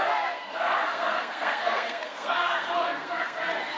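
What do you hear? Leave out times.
A large crowd of men chanting and shouting together, loud and continuous.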